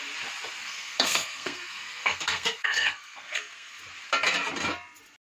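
Mixed vegetables sizzling in a kadhai as a steel spatula stirs them, with several sharp metal clinks and scrapes against the pan; the sound cuts off suddenly near the end.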